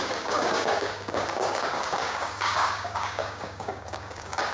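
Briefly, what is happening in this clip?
A large dog moving around its handler on a hard floor: quick clicks and scuffs of claws and feet.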